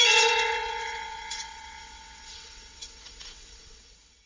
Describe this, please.
PliersBottom3b-SM58-2ftAway-Pitch-1-Formant-4
I struck the bottom of a wire suspended 9 1/2-inch pressed steel commercial mixing bowl.
I struck the bowl's bottom with a pair of 8-inch Channellock steel pliers.
The audio was recorded through a Shure SM58 stage microphone, through a Roland VT-3 Voice Transformer into Audacity.
The main Pitch in the VT-3 were set down by approximately 20% of an octave.
The Formants on the VT-3 were set down by approximately 80% of an octave.